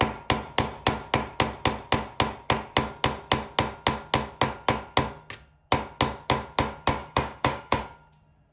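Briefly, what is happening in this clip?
A hammer striking a nail used as a punch against a very tight three-speed bicycle freewheel on an electric hub motor, to knock it loose.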